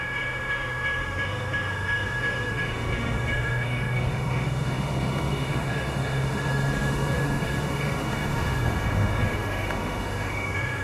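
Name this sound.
crossing bell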